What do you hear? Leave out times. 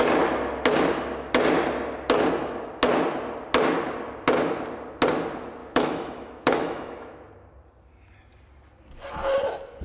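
Hammer striking a socket set on the outer race of a new sealed bearing, driving the bearing up into the spindle housing of a Hustler Z 72-inch mower deck.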